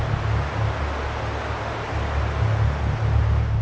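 Outdoor beach ambience: wind rumbling and buffeting on the microphone over a steady hiss of sea and breeze.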